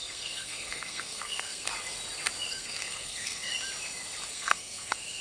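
Rainforest ambience: a steady insect hiss and a bird repeating a short warbling whistle. Over it come a few sharp clicks, two close together about four and a half seconds in, as the agouti gnaws at a hard Brazil nut capsule.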